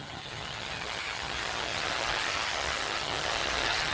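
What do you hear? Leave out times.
A sea wave washing up onto the beach.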